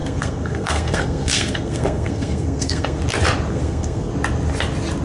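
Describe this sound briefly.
Photocards being handled and slid in and out of plastic binder sleeves: faint, irregular crinkles, scrapes and small clicks.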